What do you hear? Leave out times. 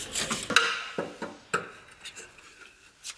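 A screwdriver scraping and clicking as it turns Phillips-head screws out of a car's plastic splash shield and wheel-arch liner, with scattered knocks of tool on plastic.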